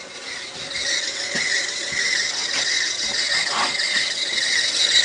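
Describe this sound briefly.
Treadmill DC motor driving a 4x6 metal-cutting band saw through a V-belt.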